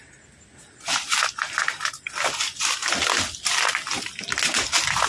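Footsteps crunching and rustling on dry leaves and loose rubble, a quick, irregular run of crackles that starts about half a second in.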